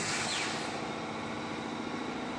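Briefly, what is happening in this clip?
Automatic multi-roll toilet paper packaging machine running with a steady mechanical hum.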